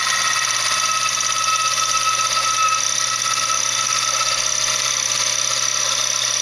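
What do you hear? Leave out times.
Drill press running with a hole saw: a steady motor hum.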